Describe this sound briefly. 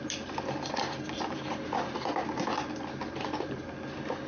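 Scattered light clicks and plastic rustles as the battery box and clear plastic packaging of a battery-powered LED garland are handled.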